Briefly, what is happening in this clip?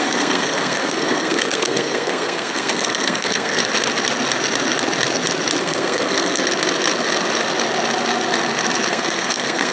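Model train running along the track: a steady mechanical rattle and whine of the motor, gears and wheels.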